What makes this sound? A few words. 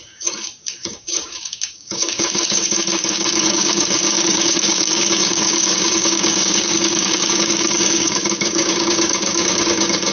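overlock machine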